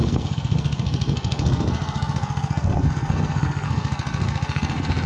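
Walk-behind tractor's engine running steadily as it pulls a trailer, with an even, rapid firing beat.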